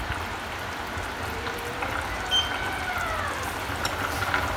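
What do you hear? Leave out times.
Pot of braising chicken and mushrooms simmering on the stove.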